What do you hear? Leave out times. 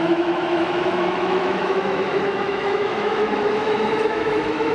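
JR East E233-7000 series electric train pulling out of an underground station, its inverter and traction motors whining in a stack of tones that climbs steadily in pitch as it accelerates.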